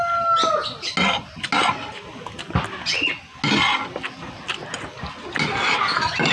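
A rooster crows, its long held final note ending about half a second in. Then a metal spoon clicks and scrapes against a plate several times, the loudest sounds here, with chickens clucking now and then.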